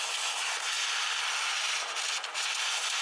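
Handheld propane torch burning with its blue flame on a stainless steel shift knob: a steady hiss with a few faint ticks, stopping just before the end.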